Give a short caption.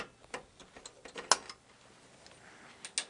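A handful of light, sharp metal clicks and knocks from a small 3/16-inch mild steel fire grate plate being handled: lifted out of a model steam locomotive's firebox frame and set in a bench vise.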